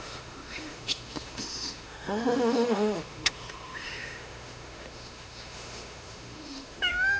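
Cats meowing: a long, wavering meow about two seconds in, then a short, higher meow near the end. A sharp click comes just after the first meow.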